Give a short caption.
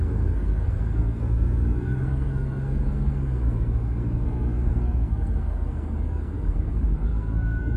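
A car driving in city traffic: a steady low rumble of engine and road noise.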